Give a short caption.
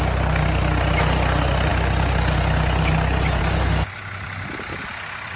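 Massey Ferguson 255 tractor's diesel engine running steadily.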